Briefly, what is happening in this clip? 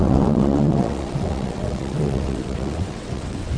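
Thunder during steady rain.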